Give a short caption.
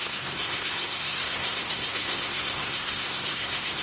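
HIGHTEX 728-30P heavy-duty long-arm triple-feed sewing machine with puller feed running steadily, stitching through thick multi-layer canvas webbing: a loud, even hissing clatter with a fast regular stitch rhythm.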